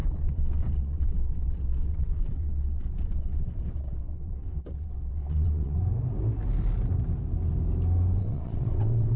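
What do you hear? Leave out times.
Mercedes-Benz 200TE (S124) wagon's four-cylinder petrol engine and road rumble heard from inside the cabin, the engine note rising and falling repeatedly as the car is driven on snow.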